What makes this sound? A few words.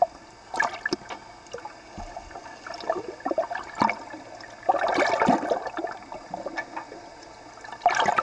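water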